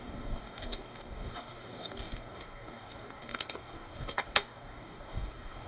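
Handling noise from cards and a handheld camera being moved: scattered soft rustles and clicks, with one sharp click about three-quarters of the way through.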